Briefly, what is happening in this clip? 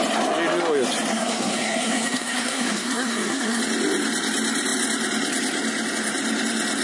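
TDT-55 tracked logging skidder's diesel engine running steadily at idle.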